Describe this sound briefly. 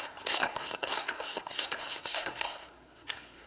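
Sweet potato being cut on a handheld mandoline slicer.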